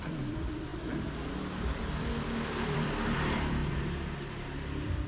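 A motor vehicle passing along the street, its engine and tyre noise rising to a peak about two and a half seconds in and then fading.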